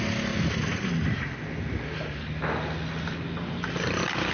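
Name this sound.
garden power tool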